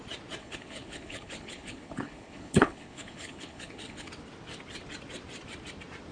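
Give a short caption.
Stripping knife hand-stripping a West Highland White Terrier's wiry coat: a steady run of short, quick scratchy strokes as tufts of dead hair are pulled out, broken by a few louder sharp knocks.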